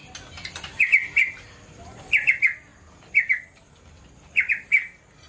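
A bird calling over and over, each call a quick run of three or four high notes, about once a second, with faint clinks of spoons on plates between the calls.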